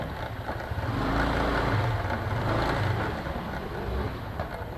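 Motor scooter engine running at low speed, a low steady hum with road and wind noise, and a sharp knock just after the start.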